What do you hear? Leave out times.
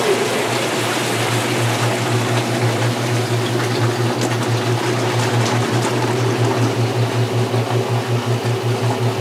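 Water running and splashing into the tub of a restored 1978 Maytag LA806 top-load washer, over a steady low hum.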